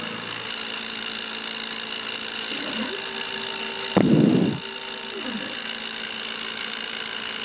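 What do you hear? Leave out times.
Small CNC engraving machine cutting copper sheet: a steady spindle whine with a lower motor hum that comes and goes as the bit moves, and three brief louder surges. The spindle runs at a speed too slow for copper.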